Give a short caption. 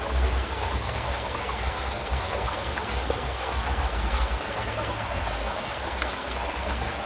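Steady hiss of background noise with an uneven low rumble, under faint rustling of cotton yarn being worked with a crochet hook.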